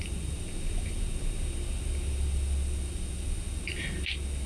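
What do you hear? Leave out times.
An old man weeping.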